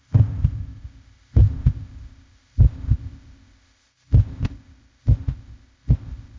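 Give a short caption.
Heartbeat.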